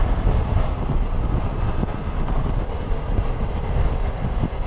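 Wind buffeting the microphone over the steady running of a Yamaha MT-07's parallel-twin engine, the motorcycle cruising at a constant speed.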